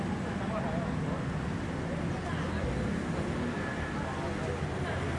信義公園, Sanchong Dist., New Taipei City - in the Park
in the Park
Sony Hi-MD MZ-RH1 +Sony ECM-MS907
Sanchong District, New Taipei City, Taiwan, February 2012